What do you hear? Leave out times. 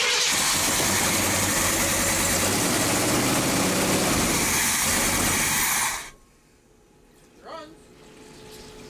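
Chevrolet 454 big-block V8 being cranked by its starter in long bursts, with stretches of uneven sputtering between, as it tries to start on stale gasoline poured down the four-barrel carburetor.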